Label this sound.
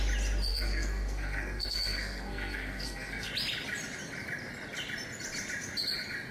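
bird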